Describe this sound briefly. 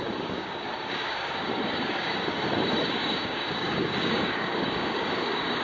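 Boeing 747-400 freighter's four jet engines running at low power as it taxis onto the runway.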